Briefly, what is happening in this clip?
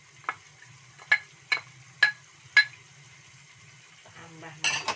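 A spatula stirring and knocking in a metal wok of noodles and vegetables.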